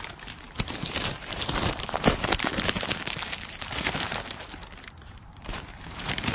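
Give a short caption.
Clear plastic packaging bag crinkling and rustling as a wrapped part is handled and unwrapped, in two louder stretches.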